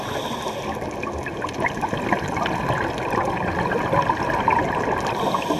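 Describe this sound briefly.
Scuba diving underwater: a constant muffled rushing and bubbling of exhaled regulator bubbles.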